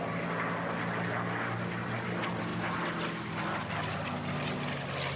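P-51D Mustang's Packard-built Merlin V12 engine flying past, a loud steady drone that drops slightly in pitch about three and a half seconds in.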